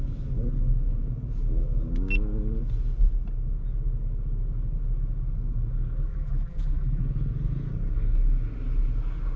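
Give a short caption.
Jeep Wrangler engine idling with a steady low rumble, heard through a camera mounted on its hood.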